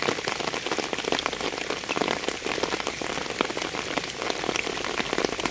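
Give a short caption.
Steady rain falling on a surface: an even hiss with a dense scatter of individual drop hits.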